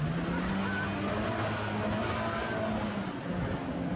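Small jet boat's engine running under throttle, its pitch rising over the first second or two and easing off slightly about three seconds in.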